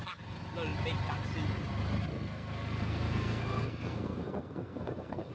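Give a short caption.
Motorcycle tricycle engine running steadily, heard from inside the sidecar while riding.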